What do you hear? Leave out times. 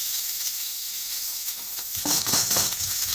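Bacon and egg frying in a stainless steel pot on a tent wood stove.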